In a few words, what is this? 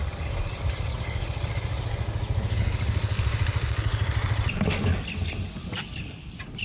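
wind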